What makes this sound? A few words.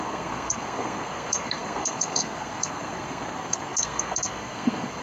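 keyboard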